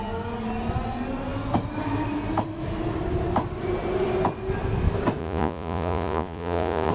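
Copenhagen S-train electric multiple unit pulling out and accelerating, its traction motors whining as they rise in pitch. Its wheels clack over rail joints, the clacks coming faster as it gathers speed.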